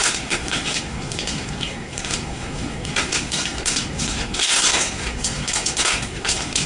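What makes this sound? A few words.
foil wrapper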